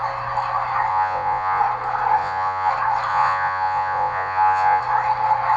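Class 201 'Hastings' diesel-electric multiple unit heard from inside its rear cab while running: a steady hum and rumble with a faint constant tone, and a few light ticks and rattles.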